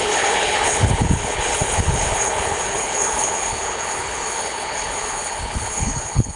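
A passenger train rolling away along the track, its wheel-on-rail noise steadily fading. A thin high squeal runs through it, and there are a few short low thumps.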